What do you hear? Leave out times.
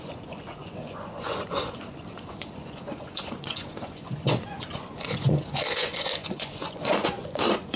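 Several people eating with their hands: close-up chewing, lip smacks and bites on beef ribs and rice.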